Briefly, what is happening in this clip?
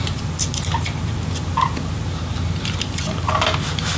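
Scattered light clicks and short scrapes of fingers and a pointed tool working the ribbon-cable connectors and their retainers on a MacBook Pro A1398 logic board, over a steady low hum.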